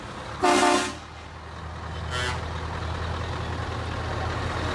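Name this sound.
truck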